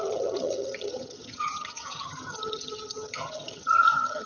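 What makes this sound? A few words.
dog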